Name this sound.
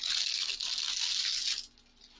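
plastic packaging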